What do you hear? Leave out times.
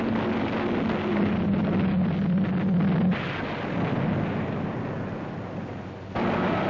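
Wartime newsreel battle sound: a dense, continuous rumble of anti-aircraft fire and explosions.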